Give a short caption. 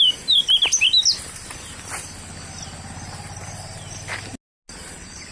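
A quick burst of bird chirps, about half a dozen short high calls in a row, over faint steady background noise.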